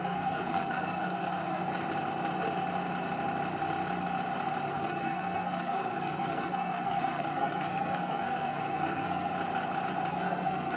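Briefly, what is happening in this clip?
Drill press running steadily with a strong, even whine, its bit drilling into stainless steel.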